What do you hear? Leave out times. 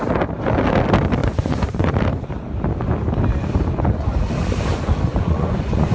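Wind buffeting the microphone on the deck of a moving boat, mixed with the rush of water along the hull.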